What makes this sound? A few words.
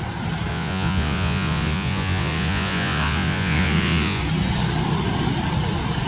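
vehicle engine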